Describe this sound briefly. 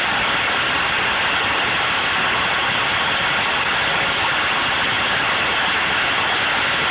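CNC router spindle running steadily under load as its bit carves wood, a continuous high-pitched machine noise that holds even throughout.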